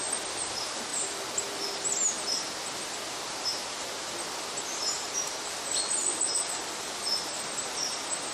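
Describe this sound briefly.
Woodland ambience with small birds calling: many short, high-pitched chirps and down-slurred notes scattered throughout over a steady background hiss.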